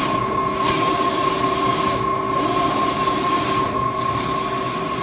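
Garros RT-1801 wide-format printer running and printing: a steady hiss with a constant whine, the hiss dipping briefly at even intervals about every two seconds as the print carriage sweeps back and forth.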